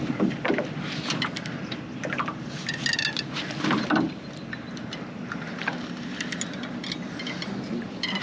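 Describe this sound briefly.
Water sloshing against a fishing boat's hull, with scattered small clicks and knocks over a faint steady low hum.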